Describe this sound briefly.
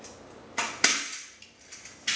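Vertical blind head rail being snapped out of its mounting brackets: a series of sharp plastic-and-metal clicks and knocks.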